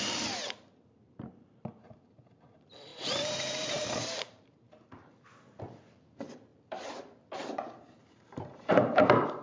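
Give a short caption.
Cordless drill boring holes through a wooden board.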